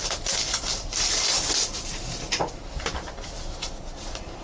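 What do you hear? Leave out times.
A Panini Limited hockey card box being opened: a box cutter slitting the wrap, the cardboard box and tray handled, and the foil card pack crinkled and torn open. It comes as scattered rustles, crackles and clicks.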